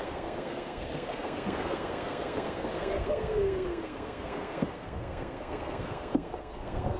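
River rapids rushing and splashing around a canoe as it runs through them, a steady loud rush of whitewater. Two sharp knocks stand out in the second half.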